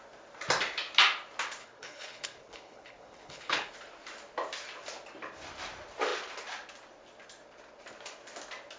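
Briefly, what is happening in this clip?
Irregular knocks, clicks and clatter of small hard objects being handled and set down, over a faint steady hum.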